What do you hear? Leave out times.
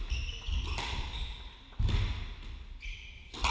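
Squash rally: the ball cracks off the rackets and the court walls at irregular intervals, mixed with sneakers squeaking briefly on the wooden court floor and heavy footfalls.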